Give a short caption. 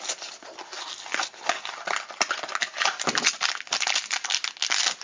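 Blind-box packaging being opened by hand.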